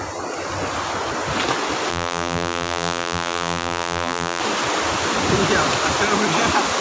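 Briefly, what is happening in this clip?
Sea surf breaking and washing up the sand in a steady rushing hiss, with wind rumble on the microphone.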